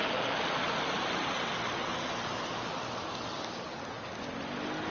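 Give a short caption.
Road traffic.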